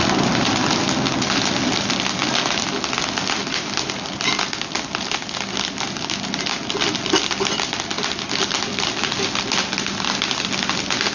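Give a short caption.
Charcoal grill crackling under a salt-crusted alligator gar, a steady stream of sharp irregular pops and crackles from the burning coals and heated salt crust.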